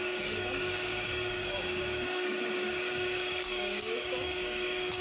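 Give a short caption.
Electric mixer running steadily, whipping egg whites toward stiff peaks. A few light clicks of a metal spoon and bowl against the pan.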